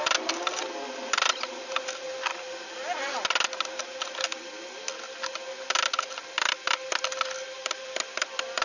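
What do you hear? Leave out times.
Irregular sharp knocks and clicks of wood-carving tools: mallet taps on a chisel and wooden-handled chisels and gouges set down and shifted on the carved wooden panel. A steady buzzing hum runs underneath.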